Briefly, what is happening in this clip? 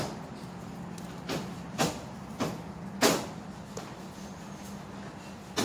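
Irregular rustles and sharp crackles as hands handle star fruit tree leaves and a foam net fruit sleeve, about fifteen in all, over a steady low hum.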